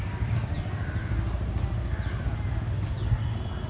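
A Hero Honda Karizma ZMR motorcycle's single-cylinder engine running as a low steady rumble while the bike rides along at a distance. Birds call over it in short, falling chirps.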